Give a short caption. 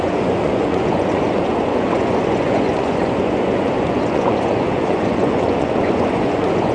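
A shallow, fast-flowing river riffle rushing steadily, with an even, unbroken water noise.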